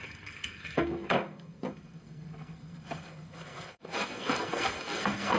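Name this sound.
spoon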